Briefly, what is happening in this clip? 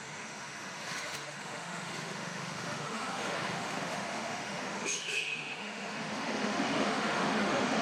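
Steady outdoor background noise.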